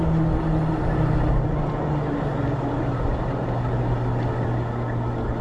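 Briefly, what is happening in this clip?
Ariel Rider Grizzly e-bike riding along on its rear motor.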